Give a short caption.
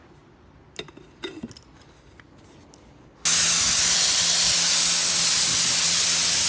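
Compressed-air spray gun spraying wood finish onto a pine cabinet.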